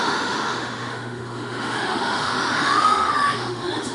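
Many children's voices at once: a young audience shouting and chattering together in a crowd-like babble, loudest about three seconds in.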